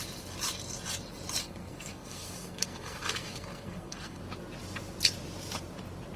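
Chewing crunchy fried food close to the microphone: scattered soft crunches, one sharper crunch about four and a half seconds in.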